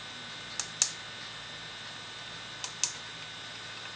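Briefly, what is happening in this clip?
Push buttons on a MegaBee eye-gaze writing tablet being pressed: sharp plastic clicks at irregular intervals, often two in quick succession, as letters are entered one at a time on its display.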